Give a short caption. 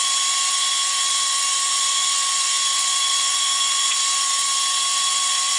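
Metal lathe turning a drill-rod part with a carbide insert, chips peeling off the cut.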